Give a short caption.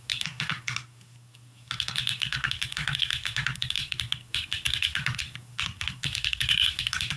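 Typing on an F1-8X mechanical keyboard with Everglide Dark Jade Black switches, an aluminium plate and GMK Rudy keycaps, the board resting on a stack of six to nine desk mats. The keystrokes come rapidly in bursts separated by short pauses.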